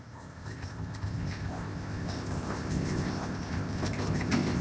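Deep rumble of an earthquake, growing steadily louder, with rattling and clicking over it toward the end.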